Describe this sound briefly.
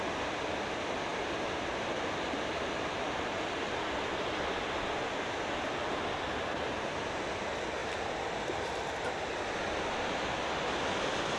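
Steady rushing of white water from Onaping Falls, an even noise that holds at one level throughout.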